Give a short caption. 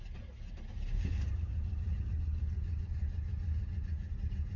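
The 1978 Chevrolet C10's 350 small-block V8 on a cold start after sitting for months.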